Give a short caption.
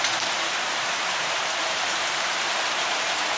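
Steady rain falling.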